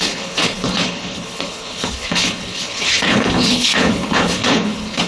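Scattered light knocks and clatter of a round metal baking tray of dough rounds being handled at the oven, over a faint steady low hum.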